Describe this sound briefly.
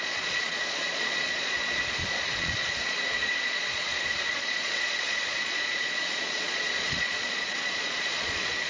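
Jet engines running on an aircraft carrier's flight deck: a steady high-pitched whine over a rush of exhaust noise.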